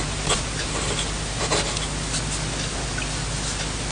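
Stainless-steel 1.1 mm stub nib of a TWSBI Go fountain pen scratching faintly across paper as a line is written, with a couple of light ticks.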